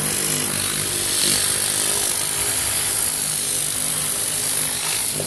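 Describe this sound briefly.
A Tornador Classic air gun blowing compressed air in a steady hiss, drying water off an engine bay. Under it runs the constant drone of a portable generator's engine, and the air rush swells and fades as the gun is moved around.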